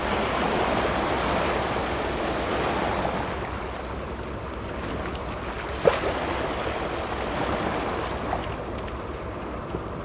Siziwan, Gushan District, Kaohsiung - the waves
Sound of the waves, Beach
Zoom H2n MS+XY